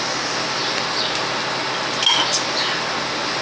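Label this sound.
cup clink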